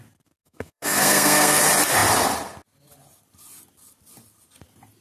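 Electric mixer grinder (mixie) run in one short burst of about two seconds, grinding crushed coconut and melted jaggery into a paste; a single click comes just before it starts.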